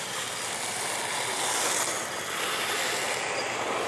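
Skate wheels rolling on asphalt: a steady rushing noise that swells briefly about halfway through.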